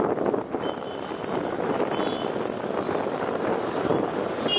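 Steady road and traffic noise from a vehicle riding through a busy street, with wind on the microphone. A vehicle horn starts sounding near the end.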